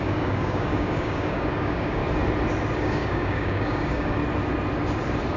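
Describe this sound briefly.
Steady machinery running with a constant low hum, unchanging in level and without any rhythm.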